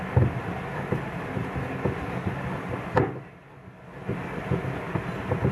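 A long screwdriver working on the bolts between a washing machine's pulley and gearbox: irregular scraping clicks and knocks of metal on metal over a steady rumbling noise, which drops away for about a second a little past the middle.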